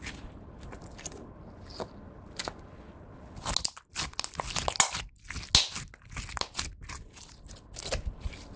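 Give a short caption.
Hands squeezing, stretching and folding clear slime coloured pearly pink.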